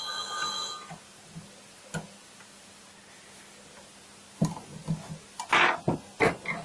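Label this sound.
lock cylinder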